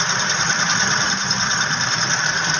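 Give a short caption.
Wood lathe running steadily, with a hacksaw blade held against the spinning wooden wheel: a continuous scraping hiss over the motor's hum.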